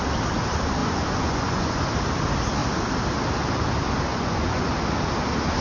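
Wind buffeting the camera's microphone outdoors: a steady rushing hiss over a choppy low rumble.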